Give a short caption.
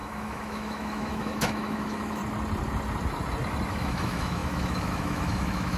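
Heavy diesel engines of a semi-truck and a wheel loader running while the truck is pulled free on ice.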